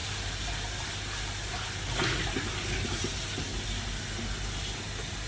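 Kitchen tap running at the sink while a saucepan is washed, a faint, steady hiss of water, with one small knock about two seconds in.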